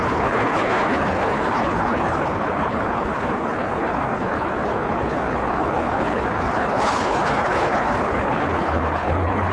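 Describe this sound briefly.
City traffic noise under an underpass, swelling and fading as vehicles pass.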